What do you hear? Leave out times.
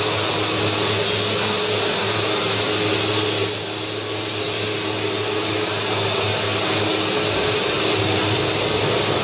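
5-axis CNC wood router running: a steady machine whine with hiss as its spindle carves a wooden mould.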